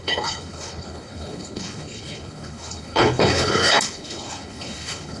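Wooden spatula scraping sauce from a metal frying pan onto a plate with faint clicks, then a louder clatter of under a second a little past halfway as the pan is set back on the gas stove's grate.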